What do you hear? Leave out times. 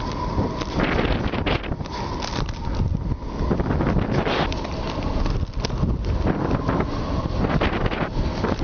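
Cyclone-force wind blowing hard across the microphone in uneven gusts, with no letup.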